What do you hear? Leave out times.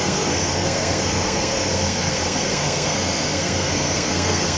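Stainless steel tube mill running in a workshop: a steady machine drone with a low hum under a continuous high hiss, even throughout, with no knocks or strikes.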